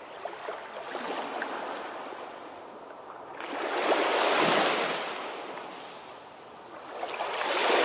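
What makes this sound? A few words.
sea waves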